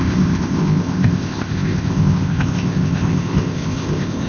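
Zamperla Rio Grande kiddie train rolling along its track: a steady low rumble from the train's drive and wheels.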